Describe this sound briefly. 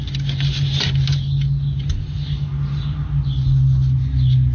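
Wiring harness and clips being handled in a truck's engine bay: light rustling and a few sharp small clicks.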